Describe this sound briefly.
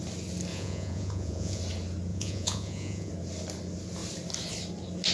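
A spatula stirring thick cake batter in a plastic bowl: faint wet scrapes and soft clicks.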